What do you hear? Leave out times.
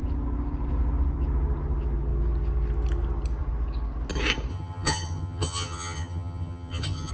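Metal spoon clinking and scraping against a ceramic soup bowl while a person eats and chews soup.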